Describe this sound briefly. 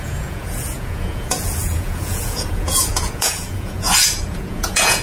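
Metal spatula scraping roasted semolina out of a metal kadai.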